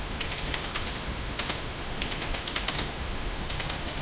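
Computer keyboard typing: a few short runs of faint, light key clicks as terminal commands are entered.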